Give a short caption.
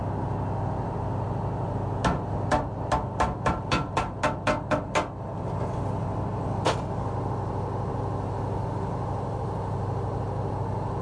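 Wooden mallet striking galvanized steel sheet over an angle-iron edge, folding it into the side of a tray.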